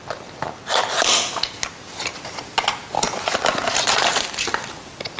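A small cardboard product box being opened by hand: a couple of sharp clicks from the flap about a second in, then the rustle of the box and the packaging inside being handled.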